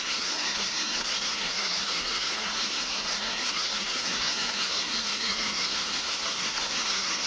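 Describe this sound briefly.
Steady hiss of static from a radio-frequency scanning device (spirit box) running, at an even level.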